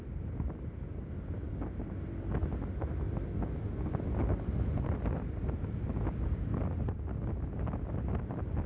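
Wind buffeting the microphone of a rider moving at speed on a Honda PCX 160 scooter, with a steady low rumble of engine and road noise under it.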